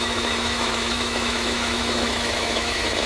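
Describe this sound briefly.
Magic Bullet blender's motor running steadily while it crushes frozen mixed fruit.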